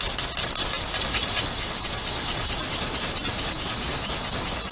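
Alcohol marker nib scribbled quickly back and forth on scrap paper, a steady scratchy rasp of rapid strokes that starts just after the beginning. The scribbling cleans colored-pencil pigment off the marker tip, which would otherwise stain the marker.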